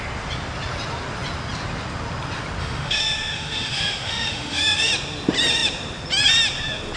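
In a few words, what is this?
animal calls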